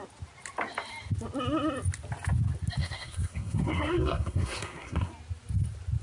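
Goats bleating: four or five wavering calls in a row, over low thumps and knocks.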